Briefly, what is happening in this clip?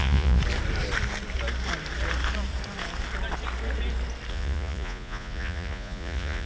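Wind rumbling and buffeting on the camera microphone, with faint voices of people talking in the background.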